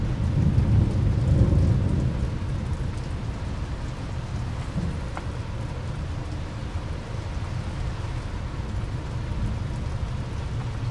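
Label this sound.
thunderstorm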